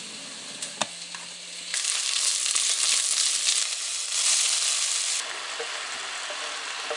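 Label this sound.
chopping and frying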